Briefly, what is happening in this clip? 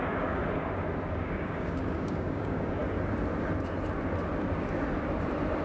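Distant jet engines of a Boeing 737-800 (CFM56 turbofans) running with a steady rumble as the airliner rolls along the runway.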